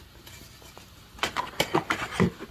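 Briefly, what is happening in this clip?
Hard plastic extension wand of a Dirt Devil MVP upright vacuum being handled: scattered clicks, knocks and light rattles.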